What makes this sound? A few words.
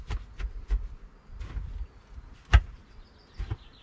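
digging tool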